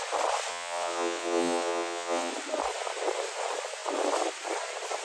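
Steady roar of falling water and wind on the microphone, with faint voices calling out within it.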